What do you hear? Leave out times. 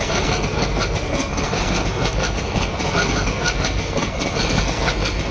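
Passenger train coaches passing close at speed: loud, steady rumble of wheels on rail with a fast clatter of wheels over the rail joints.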